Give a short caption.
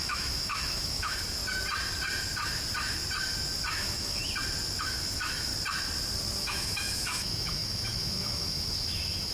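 Walnut-over-chestnut wooden box call, worked from about 50 yards off, imitating a hen turkey: a steady series of yelps, a pause.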